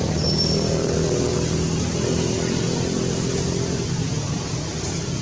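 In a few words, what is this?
vehicle engine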